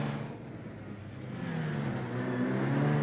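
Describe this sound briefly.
Lamborghini Miura's V12 engine accelerating hard, its pitch climbing, dropping at a gear change.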